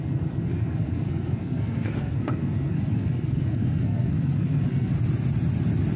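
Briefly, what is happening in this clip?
Steady low rumble of outdoor background noise.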